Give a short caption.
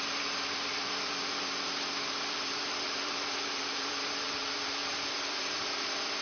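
High-pressure water jets from the gantry arm of an AA4C AA-360RD touchless car washing machine spray a car with a steady loud hiss. Beneath it runs the even hum of the machine's pump motor.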